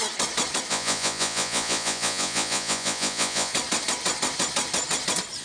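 Subaru EJ205 turbo flat-four being cranked over by its starter motor without firing, a rapid even beat of about six pulses a second that stops near the end. It won't catch because the fuel rail has been run empty with the feed hose clamped off.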